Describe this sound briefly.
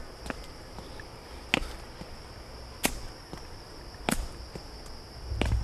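Insects buzzing in a steady high drone.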